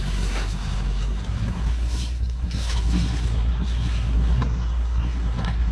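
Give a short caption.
Scattered creaks and crackles as a cantilever concrete form is pressed by hand onto the pool wall and the yellow backing is peeled off its double-sided tape, over a steady low rumble.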